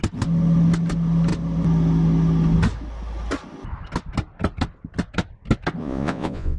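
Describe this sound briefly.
Nailing into wood framing.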